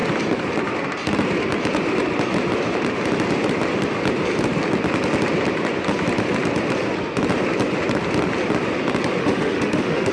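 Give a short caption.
Fireworks display.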